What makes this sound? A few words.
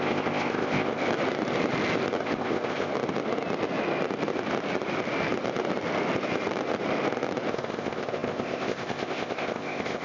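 fireworks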